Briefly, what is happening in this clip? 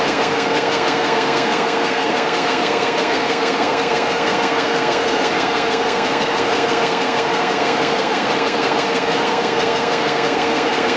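A machine running steadily: a constant noisy mechanical drone with a few held tones.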